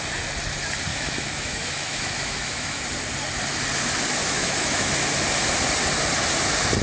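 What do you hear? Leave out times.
Small waves washing onto a sandy beach.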